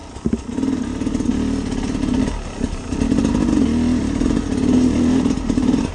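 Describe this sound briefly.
Sherco SE 300 Factory two-stroke enduro engine running under load on a dirt trail, its note rising and falling as the throttle opens and closes.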